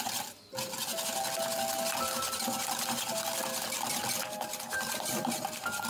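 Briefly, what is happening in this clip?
Wire balloon whisk beating eggs and brown sugar in a ceramic bowl: a fast, continuous clicking and scraping of the wires against the bowl.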